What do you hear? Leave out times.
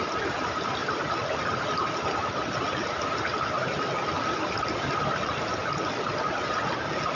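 River water rushing steadily over rocks in shallow rapids, with a steady high-pitched drone above it and a few small ticks.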